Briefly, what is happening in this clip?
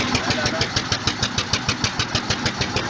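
Mustard-oil expeller (screw press) running, pressing mustard seed, with a steady mechanical hum.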